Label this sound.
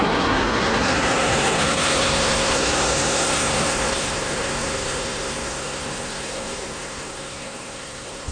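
noise sweep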